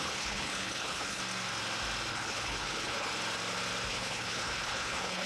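Pickup truck engine revved up and held at a steady raised speed, charging a car's dead battery through jumper cables. The pitch rises just at the start, then holds steady until the sound cuts off abruptly near the end.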